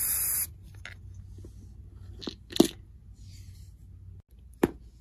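A short burst of noise at the start, then a few light clicks and one sharper knock nearly three seconds in, as a small plastic pill bottle tips over onto a hardcover book.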